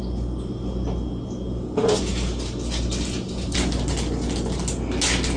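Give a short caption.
Handling noises of flat-pack furniture assembly.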